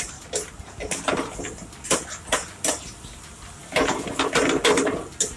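Metal ladle scraping and knocking against a frying pan as thick masala is stirred, in irregular clanks with a denser run of scraping near the end.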